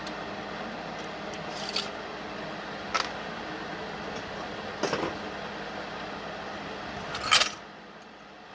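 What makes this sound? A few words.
steel parts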